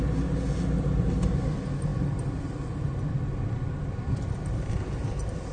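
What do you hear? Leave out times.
Inside a moving car's cabin: steady low engine and tyre rumble as the car drives slowly.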